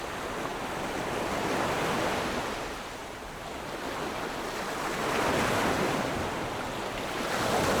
芹壁村, Beigan Township - At the beach
Sound of the waves, At the beach
Zoom H6 +Rode NT4